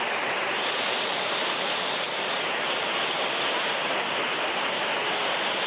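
Fast white-water stream rushing over rocks below a waterfall: a loud, steady rush of water.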